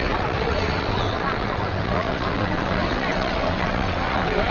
walking in the Business Store hiking area, Very many people and tourists, Binaural recording, Zoom H6+ Soundman OKM II
Huangpu, Shanghai, China